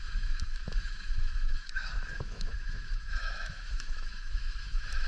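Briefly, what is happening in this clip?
Skis sliding and scraping over packed snow on a piste, with wind rumbling on the microphone.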